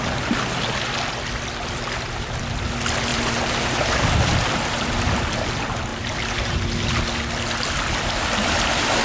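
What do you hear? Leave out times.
Black Sea water lapping and sloshing against shoreline rocks: a continuous wash of small waves that swells and eases.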